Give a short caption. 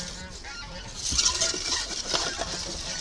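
Fishing gear being handled, nylon bags and holdall rustling in bursts, with a few faint honking calls behind it.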